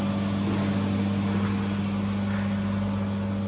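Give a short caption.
A steady low machine hum, one even tone with a higher overtone, that does not change.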